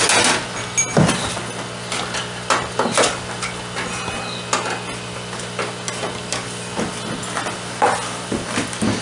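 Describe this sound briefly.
Light metal clicks and clinks as the metal expansion-slot covers on the back of a PC case are worked loose and pulled off.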